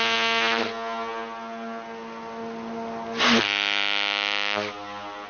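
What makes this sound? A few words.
ship horn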